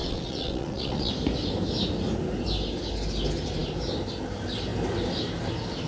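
A small bird chirping over and over in a run of short, high, falling chirps, a few a second.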